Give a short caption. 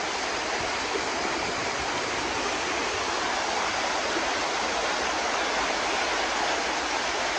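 Fast-flowing shallow mountain river rushing steadily over stones and boulders.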